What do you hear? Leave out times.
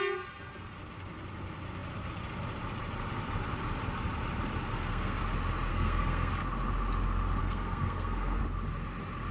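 Diesel track-maintenance train, a Plasser & Theurer TG 80-4 motor car hauling a flatcar with an excavator on it, rolling slowly along the rails with its engine running.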